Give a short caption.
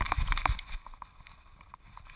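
Rubbing, scraping and knocking noise from a GoPro strapped to a golden retriever's back as the dog moves.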